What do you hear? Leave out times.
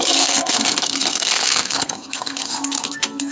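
Foil wrapper of a Pokémon TCG Brilliant Stars booster pack being torn open and crumpled by hand.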